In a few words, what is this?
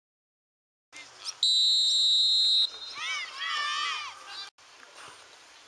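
whistle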